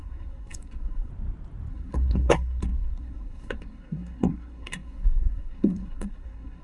Kulgade, Struer, Danmark - Sounds from a drainage pipe, Struer Harbor
Recorded with rode NT-SF1 Ambisonic Microphone, close up. Øivind Weingaarde
29 September 2022, 11:30